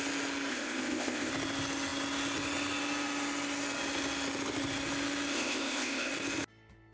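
Electric hand mixer running steadily, its beaters whisking an egg, sugar and oil batter in a stainless steel bowl, with a constant motor hum. It stops abruptly about six and a half seconds in.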